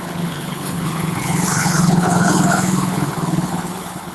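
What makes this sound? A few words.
motor vehicle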